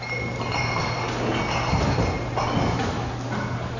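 Empty aluminium drink cans and glass bottles clinking and rattling together as they are handled and sorted, over a steady low hum.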